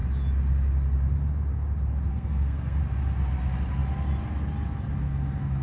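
Truck engine running steadily nearby: a low, even rumble.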